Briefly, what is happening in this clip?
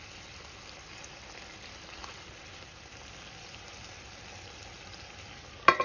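Thinly sliced beef and cherry tomatoes sizzling steadily in a reducing, thickening sauce in a frying pan.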